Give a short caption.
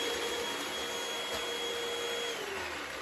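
Hoover WindTunnel 2 upright vacuum cleaner running steadily with a high motor whine.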